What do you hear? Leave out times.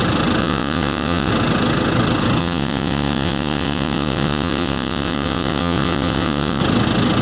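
Pickup truck engine idling steadily, with no revving.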